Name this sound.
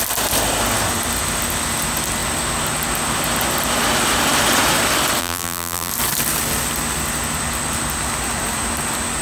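sprinkler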